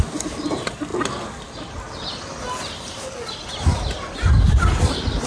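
Birds calling faintly, with a few faint clicks and a low rumble starting about four and a half seconds in.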